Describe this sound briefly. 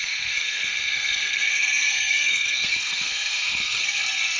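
Zip line trolley pulleys running along the steel cable: a steady high whine that slowly rises in pitch and grows louder as the trolley picks up speed.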